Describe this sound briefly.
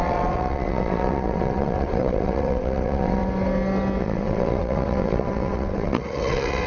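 In-car sound of a Mazda Miata race car's four-cylinder engine at racing speed, its pitch climbing through the gears and falling back.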